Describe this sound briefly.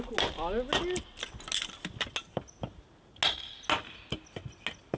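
A hatchet splitting kindling on a wooden chopping block.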